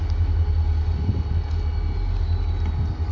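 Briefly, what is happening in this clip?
Alaska Railroad diesel locomotives of a moving cargo train, giving a steady deep rumble. A thin high whine slowly rises and falls above it.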